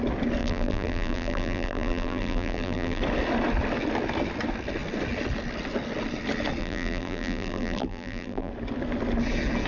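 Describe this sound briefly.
Scott Spark RC mountain bike ridden over dry, dusty singletrack: continuous tyre noise on dirt with the bike rattling over rough ground and scattered clicks, and wind rumbling on the microphone.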